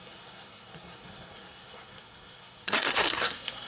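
Paper seed sack being handled and cut open: after a near-still start, a burst of crinkling and rustling paper about three seconds in.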